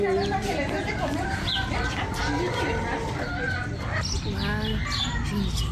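Barnyard chickens clucking and calling in many short calls throughout, with indistinct people's voices underneath.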